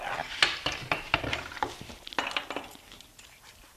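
Irregular metal clicks and clinks of tie-down strap hardware being handled and fitted into steel E-track at a car's front wheel, dying away near the end.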